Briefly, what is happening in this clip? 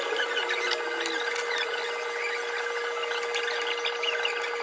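Fast-forwarded eating sounds: a metal spoon clicking and scraping on a ceramic plate in quick, dense ticks, with a few wavering, raised-pitch tones.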